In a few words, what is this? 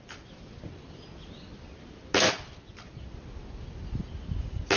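air revolver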